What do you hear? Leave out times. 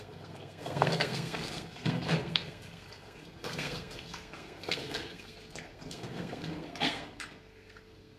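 Kitchen tap running onto hands being washed, the water splashing irregularly into a stainless steel sink.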